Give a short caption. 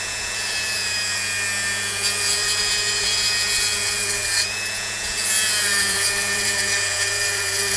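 High-speed rotary tool with a small cut-off wheel running and cutting into a plastic connector housing: a steady high whine that dips and recovers as the wheel is loaded.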